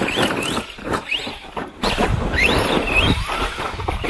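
Brushless electric motor of an RC stunt truck whining up in pitch in quick repeated throttle bursts, over the hiss of tyres scrabbling on loose dirt.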